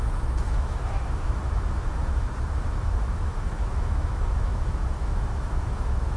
tree crown poems, Piramida - before dark
quiet atmosphere before dark, spoken words, bells
Maribor, Slovenia, 22 January 2013, 17:00